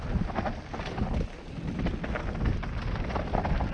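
Mountain bike tyres rolling and skidding on loose, dusty dirt, with constant rattling knocks from the bike over the rough ground and a heavy wind rumble on the microphone.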